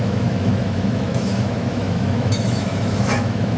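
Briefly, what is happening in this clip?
Metal ladle clinking and scraping against an aluminium kadai as a thick pea curry is stirred, a few sharp clinks scattered through, over a steady low hum.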